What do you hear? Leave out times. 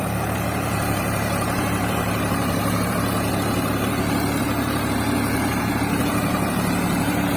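Indo Farm tractor's diesel engine running steadily under load as it pulls and drives a rotavator tilling the soil.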